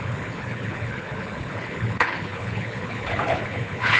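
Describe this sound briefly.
Long metal ladle stirring dal in a large aluminium cooking pot.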